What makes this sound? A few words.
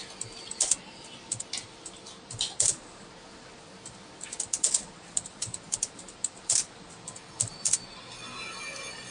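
computer keyboard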